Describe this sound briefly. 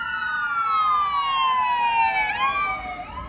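Several fire truck sirens wailing at once, their pitches rising and falling out of step with one another, over the low rumble of the trucks' engines as the convoy passes.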